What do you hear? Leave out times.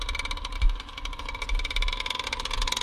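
Yamaha TT-R230 dirt bike's four-stroke single-cylinder engine running under way, heard from a camera on the bike with heavy wind rumble on the microphone. The sound briefly drops out a few times.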